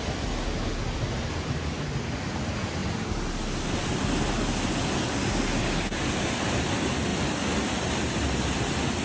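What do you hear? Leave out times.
Waterfall pouring off a rock cliff into a shallow plunge pool.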